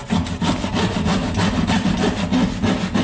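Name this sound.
handsaw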